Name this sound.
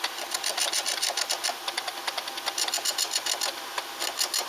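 animal scratching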